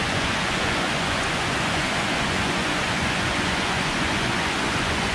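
Steady rushing of a stream flowing over rocks, an even hiss that does not change.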